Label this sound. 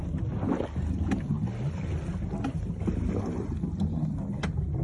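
water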